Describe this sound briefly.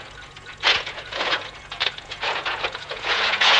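Irregular electrical crackling and clicking.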